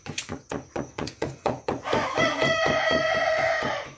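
Hands patting black-corn masa into tortillas, a quick, even slapping of about four pats a second. About halfway through, a long call at one steady pitch starts over it and is held for about two seconds, louder than the patting.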